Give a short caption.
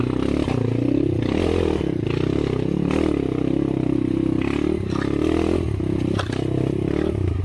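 Kawasaki KLX 150 single-cylinder four-stroke dirt-bike engine revving up and down as the bike climbs a rocky trail, with knocks from the rough ground.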